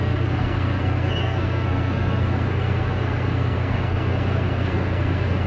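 Steady low drone of a supply boat's machinery and ventilation heard on the bridge, an unbroken hum with a rushing hiss over it.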